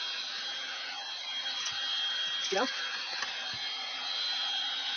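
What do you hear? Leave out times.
Milwaukee M18 cordless heat gun running steadily, a fan whir with a thin high whine, heating vinyl stickers on plastic panels to soften the adhesive for peeling.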